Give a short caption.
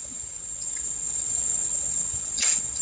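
Insects buzzing.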